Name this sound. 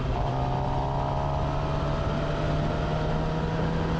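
motorcycle engine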